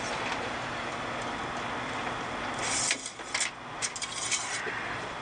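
Steady background rumble; about two and a half seconds in, a run of short scraping clicks as the engine oil dipstick is drawn out of its metal tube to check the oil level after topping up.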